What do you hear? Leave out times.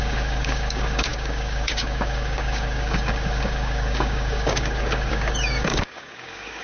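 Motorhome engine idling with a steady low hum, with scattered clicks and knocks of the door, step and luggage as people climb aboard.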